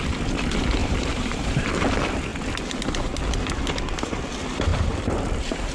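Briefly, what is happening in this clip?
Mountain bike riding a dirt trail.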